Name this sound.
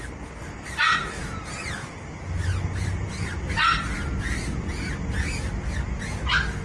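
animal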